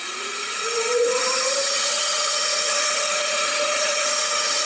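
CNC router spindle starting up and cutting into an 18 mm board: a whine that rises in pitch for about two seconds and then holds steady, over a loud, steady rushing noise.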